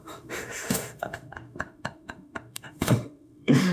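Cardboard box being opened and handled: short clicks, scrapes and rustles of the flaps and packing, with a brief voice sound a bit over three and a half seconds in.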